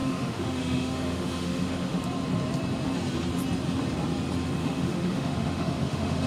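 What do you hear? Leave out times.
Diesel engine of a Volvo tracked excavator running steadily.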